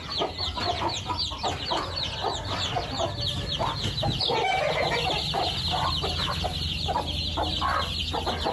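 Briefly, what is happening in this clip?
A flock of Kadaknath and Aseel country chickens with many chicks: the chicks peep constantly in a dense chorus of short high chirps while hens cluck.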